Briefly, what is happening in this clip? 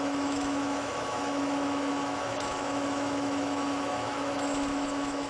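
Automated hot-wire TIG welding station running while welding a carbon steel pipe elbow: a steady mechanical whir and hiss.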